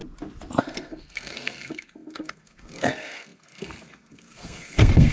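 Spinning reel being cranked to retrieve a lure, its gears ticking faintly and unevenly. A sudden loud thump comes near the end.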